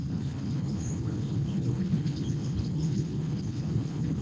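Lakeside ambience: insects droning steadily at a high pitch, with scattered short bird chirps over a low background rumble.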